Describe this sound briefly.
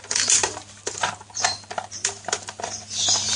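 Hands and a screwdriver working on a stand fan's white plastic motor housing: irregular clicks, taps and scrapes of plastic and metal, with a few sharper clicks, as the casing is unscrewed and pulled apart from the motor.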